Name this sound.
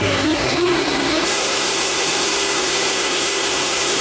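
miter saw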